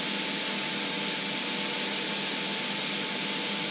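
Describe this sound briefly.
Liquid sizzling steadily in a black steel pan on an electric hob: a continuous even hiss, with a faint steady hum underneath.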